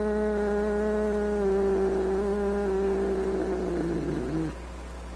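A cat's long, drawn-out yowl, slowly falling in pitch, that wavers lower and breaks off about four and a half seconds in.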